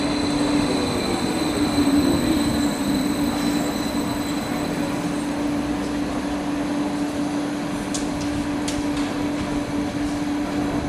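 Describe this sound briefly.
Electric trains at a station: a steady hum from a standing train.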